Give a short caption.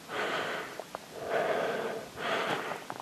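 A person breathing hard after a steep climb.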